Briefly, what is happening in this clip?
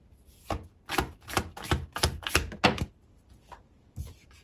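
Tarot cards being handled: a quick, uneven run of about nine sharp slaps and taps.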